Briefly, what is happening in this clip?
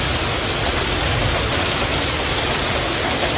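Heavy rain falling steadily on a porch roof, an even, unbroken rush.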